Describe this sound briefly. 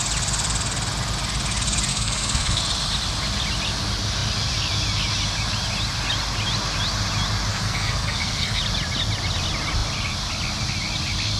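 Outdoor evening ambience: insects trilling in a steady high band, with many short chirps scattered throughout, over a steady low rumble.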